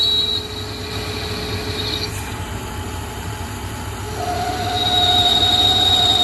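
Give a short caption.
Carbide insert turning the outside diameter of a D2 tool steel roller on a CNC lathe spindle at 340 rpm, with a steady high-pitched squeal of the cut.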